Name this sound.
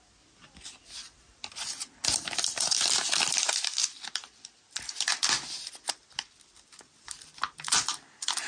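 card pack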